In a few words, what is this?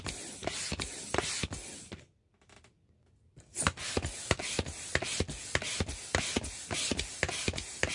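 air pump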